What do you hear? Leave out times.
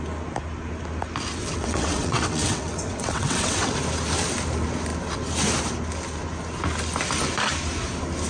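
Snapping turtle snapping at and tearing food held in kitchen tongs in shallow water: scattered sharp clicks and small wet sounds.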